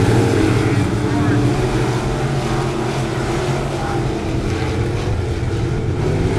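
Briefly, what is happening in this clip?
A pack of IMCA Sport Mod dirt-track race cars running laps, their engines rising and falling in pitch again and again as they accelerate down the straights and ease off for the turns.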